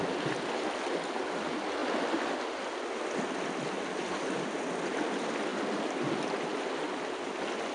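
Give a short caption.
Sea waves washing against a rocky shore: a steady rushing wash that swells and eases.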